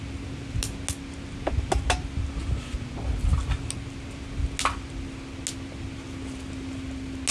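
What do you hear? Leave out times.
Split kindling burning in a small stainless-steel fire pit: irregular sharp crackles and pops.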